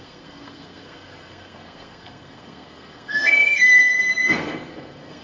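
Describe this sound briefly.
Knife sharpener's plastic panpipe whistle blown in two loud phrases.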